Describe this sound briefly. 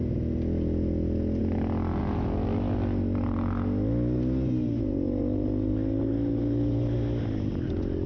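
Yamaha ATV's single-cylinder engine running under way, its pitch rising and falling as the throttle is opened and eased, with a few knocks and rattles from the machine over the rough trail.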